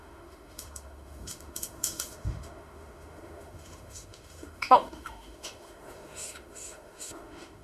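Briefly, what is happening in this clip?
Close-miked mouth sounds of a person eating crisp fried food with chopsticks: scattered crunching and chewing clicks.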